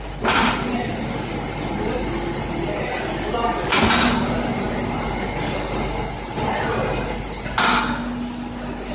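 Reversible dough sheeter running with a steady low hum, broken by three sharp clunks about three and a half seconds apart. Each clunk is followed by a short, steady hum from the machine.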